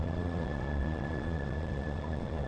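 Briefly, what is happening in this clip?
A loud, steady rush of blowing air with a constant high whine over it and a deep rumble beneath, like a jet engine blast.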